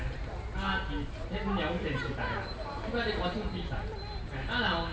Bali, New Taipei City - at the seaside park
New Taipei City, Taiwan, 1 July 2012, ~17:00